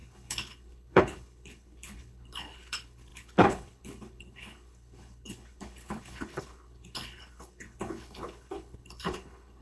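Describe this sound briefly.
A utensil stirring egg salad in a glass mixing bowl, scraping and clinking against the glass.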